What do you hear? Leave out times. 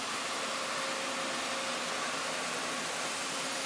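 Steady whirring hiss of a large CNC gantry milling machine and its shop, powered up but not yet cutting, with a few faint steady tones over the noise.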